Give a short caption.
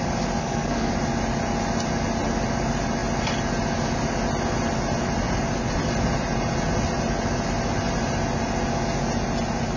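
Steady drone of a semi truck's engine and tyres on a wet road, heard from inside the cab.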